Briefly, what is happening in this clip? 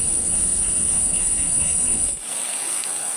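Steady high-pitched drone of insects.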